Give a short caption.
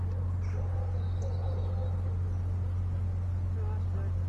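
Waterfowl calling in the distance on and off through the first two-thirds, over a steady low hum.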